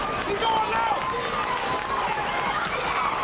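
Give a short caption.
A crowd of spectators in the stands talking and calling out, many voices overlapping with no one voice standing out.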